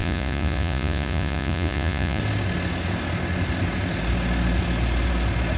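A vehicle engine idling with a low, steady hum that shifts in pitch about two and a half seconds in and again a little over three and a half seconds in.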